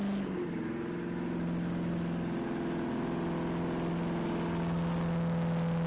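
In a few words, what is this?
truck engine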